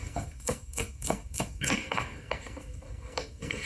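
Light, irregular plastic clicks and taps, two to three a second, as the plastic air filter cover is worked off an Echo CS-271T top-handle chainsaw.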